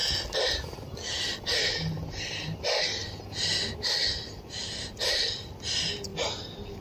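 A man panting hard, quick even breaths a little under two a second, out of breath after climbing a steep hill at speed.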